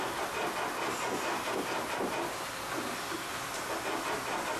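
Quick repeated rubbing and scraping strokes, about four or five a second, as the CNC router's Y-axis lead screw mount is worked by hand to shift it outward. They come in a long run, pause about halfway, then start again briefly near the end.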